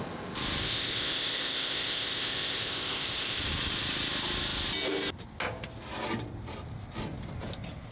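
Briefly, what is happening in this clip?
Power tool cutting through metal during demolition of old deck fittings.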